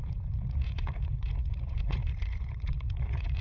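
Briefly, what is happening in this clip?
Steady, loud low rumble of wind and road noise on a camera moving with a mountain bike along a dirt road, with frequent small ticks and crackles from the knobby tyres rolling over grit and gravel.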